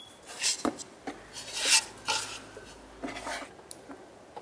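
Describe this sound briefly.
Hands working soft dough and flour on a wooden board, short scattered rubs and pats.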